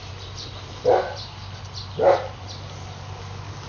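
A dog barking twice, faint, the two short barks a little over a second apart.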